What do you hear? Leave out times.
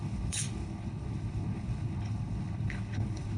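Small metallic clicks and taps of multimeter probe tips and test leads being handled against a metal oven lamp socket during a continuity check.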